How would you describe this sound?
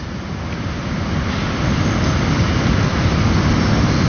Soundscapes > Urban
INDUSTRIAL AMBIENT WIND kengwai cct
Ambient recording from an abandoned plant in the Charleroi region (25/5/25). Recorded by two Earsight standard Immersive Soundscapes microphones and a Sound Devices Mixpre6.